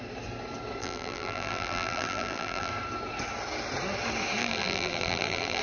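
Electric espresso grinder running steadily while grinding coffee beans into a portafilter, a motor whine over a grinding hiss, cutting off suddenly at the end.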